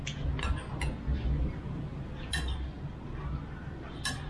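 Dishes and utensils clinking: a handful of sharp clinks, the loudest about two and a half seconds in and again near the end, with soft low knocks in between.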